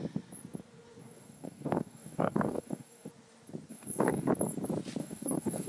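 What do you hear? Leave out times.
Footsteps through tall dry grass, the stalks rustling and brushing with each step.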